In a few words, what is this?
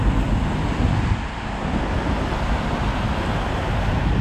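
traffic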